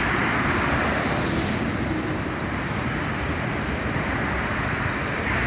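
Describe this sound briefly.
Diesel engine of a Mercedes-Benz double-decker coach running low and steady as the coach rolls slowly forward and pulls up, over a steady wash of street traffic noise.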